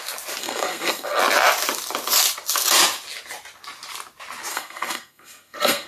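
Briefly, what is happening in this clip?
Crinkling and tearing of a small cardboard gift box being opened by hand.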